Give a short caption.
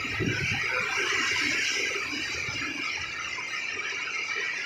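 Typhoon wind and rough sea: a steady high hiss of wind and breaking waves.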